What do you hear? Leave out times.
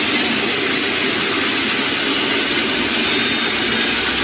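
N gauge model train running on the layout: a steady whirring hiss of its small motor and wheels on the track.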